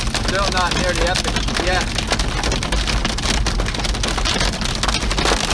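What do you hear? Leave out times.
Heavy rain and small hail drumming on a car's hood and roof, heard from inside the cabin as a dense, steady patter of many small hits over road noise.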